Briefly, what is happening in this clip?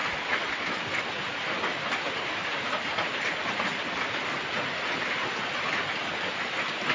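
Steady water noise: a dense, even hiss peppered with fine crackling ticks.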